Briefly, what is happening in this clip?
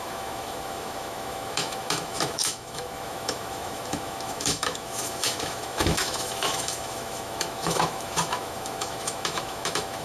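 Irregular light clicks and snaps of a small flathead screwdriver prying the plastic frame's clips loose from an LCD panel.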